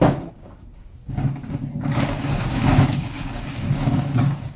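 A cardboard cracker box set down on a countertop with a light knock. About a second later comes a stretch of plastic-bag rustling and handling noise as groceries are pulled out of a bag.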